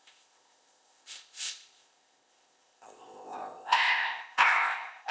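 Small Coton de Tuléar dog barking three times, sharp and evenly spaced about two-thirds of a second apart, after a rising low grumble of about a second. It is barking out a count in answer to a letter card held up in front of it.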